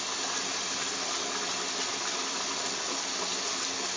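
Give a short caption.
Bathroom sink tap running in a steady stream while water is splashed onto the face by hand.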